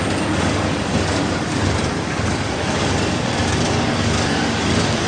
Santiago de Cuba, calle Aguilera near market place
6 December 2003, 17:52